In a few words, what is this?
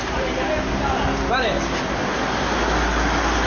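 traffic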